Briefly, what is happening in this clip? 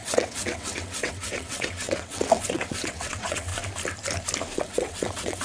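Pit bull licking and smacking at the table surface close to the microphone for leftover scraps of its raw meal, a fast run of wet tongue clicks and mouth smacks.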